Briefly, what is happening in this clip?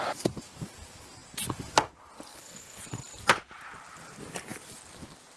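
A long-handled hand digging tool striking and scraping into hard-packed earth, ten or so irregular strokes: some sharp knocks, some short gritty scrapes as soil is loosened.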